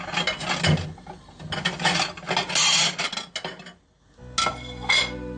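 Dishes and a kitchen cupboard clattering as a serving plate is taken out: a series of sharp knocks and clinks, with a longer rattling clatter near the middle. The sound stops briefly about four seconds in.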